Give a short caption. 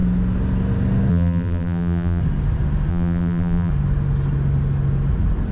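Car engine and tyre noise heard from inside the cabin while driving on a wet road. The engine hum steps up and down in pitch several times with the throttle.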